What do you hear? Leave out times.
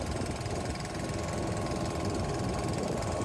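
A motor running steadily at idle, with a low regular pulse underneath and a thin steady whine.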